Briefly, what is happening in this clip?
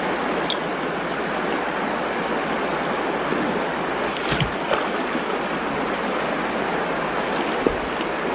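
Shallow river rushing steadily over rocks close to the microphone, with scattered knocks and splashes from boots wading and kicking up the gravel bed.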